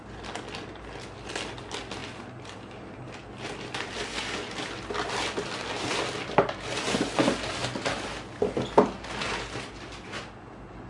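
Scissors cutting open a plastic poly mailer bag, with the plastic crinkling and rustling and several sharp snips. The crinkling grows louder about halfway through and stops about a second before the end.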